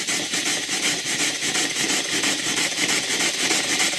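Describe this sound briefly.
Large cast-iron horizontal model steam engine running on live steam: a steady hiss of steam.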